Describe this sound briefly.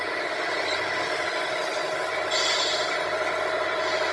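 Radio-controlled scale model trucks running: a steady mechanical whine of several layered tones.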